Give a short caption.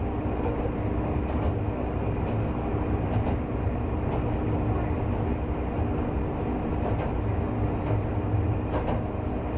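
Diesel railbus running steadily along the track, heard from inside the car: a constant engine and rolling drone with a steady hum, and now and then a faint clack from the wheels.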